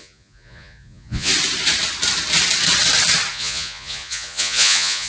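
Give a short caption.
Scratchy rustling and brushing in uneven waves, from a paintbrush being dampened and worked into acrylic paint.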